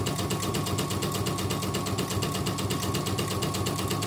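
Yoko portable embroidery machine, covers off, stitching a design with a fast, even rhythm of needle strokes. It is a test run after repair work on the rotary hook and bobbin case.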